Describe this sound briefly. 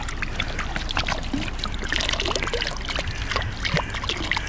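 Brown glass bottle being washed in river water.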